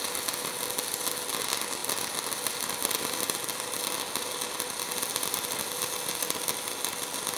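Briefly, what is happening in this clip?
Manual stick (shielded metal arc) welding with a 3 mm electrode.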